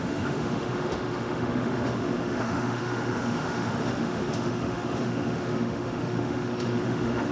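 Automatic shirt ironing machine running, its blower making a steady blowing noise with a constant hum while a shirt is inflated on the form. A few sharp clicks come through, over crowd voices in the background.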